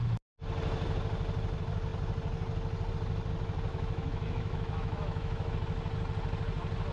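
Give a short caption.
Off-road 4x4 engine running steadily with a fast, even low throb.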